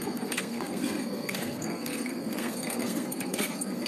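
Metal wheelbarrow being pushed over a rough path: a steady rolling rumble from its wheel, with irregular clicks and knocks from the tray and frame.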